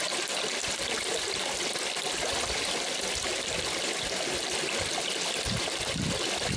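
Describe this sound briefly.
Small mountain brook trickling and splashing over a low step between rocks.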